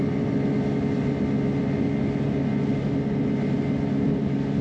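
Yamaha outboard motor on a 1985 McKeeCraft runabout, running steadily at speed with an unchanging pitch, over the rush of water and wind.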